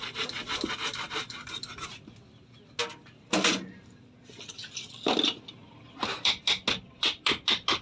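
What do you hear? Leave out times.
Hand saw cutting through dry root wood with a steady rasping run of strokes.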